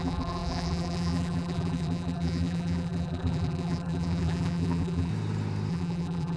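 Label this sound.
skidder engine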